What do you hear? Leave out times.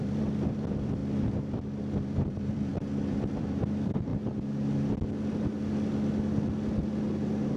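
Small aluminium boat's outboard motor running steadily at cruising speed, a constant drone, with wind buffeting the microphone as the boat moves.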